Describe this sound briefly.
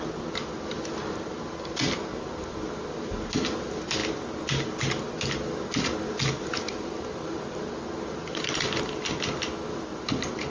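Typing on a computer keyboard: irregular keystroke clicks.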